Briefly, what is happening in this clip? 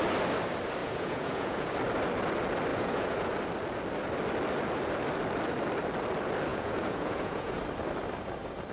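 Continuous roar of a large fireworks display, many bursts blending into one steady rumbling noise with no separate bangs.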